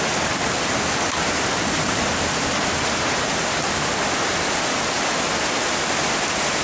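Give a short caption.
Steady rain hissing.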